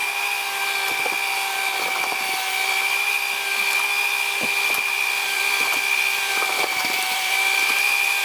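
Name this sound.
mortar mixer drill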